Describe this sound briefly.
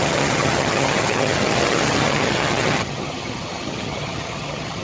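River water rushing steadily over rocks and cascades.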